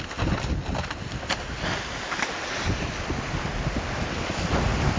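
Strong gusty wind buffeting the microphone with a low rumble, over wind-driven chop washing on the water. A few sharp crackles in the first half.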